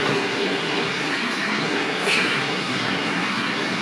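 Steady room hum with two short breathy bursts, one at the start and one about two seconds in: forceful exhalations with each alternating dumbbell snatch.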